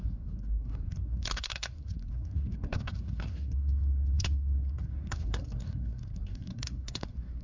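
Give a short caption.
Dry branches being snapped and broken apart by hand, a string of sharp cracks and crunches at irregular intervals, with small twigs rattling in between.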